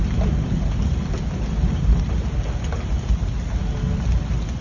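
Steady rain in a thunderstorm, with scattered drops ticking and a low rumble underneath.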